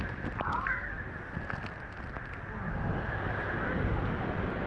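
Steady roar of Niagara Falls' falling water and spray, with wind buffeting the microphone. A brief high-pitched cry cuts through it about a second in.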